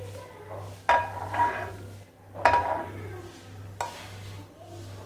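Kitchenware clinking as caramel is scraped from a non-stick pan into a small glass bowl: two sharp knocks with a brief ring, about one and two and a half seconds in, then a lighter tap.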